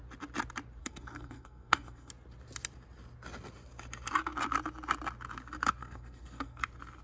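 Black 3D-printed PLA cap being twisted against the threads of a printed catch can, hard plastic scraping and clicking in irregular bursts as the threads fail to catch: the printed threads don't fit.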